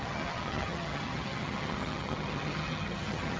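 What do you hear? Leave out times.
Street traffic: diesel buses and cars passing close by, their engines running and drifting up and down in pitch as they pull away, over steady road noise.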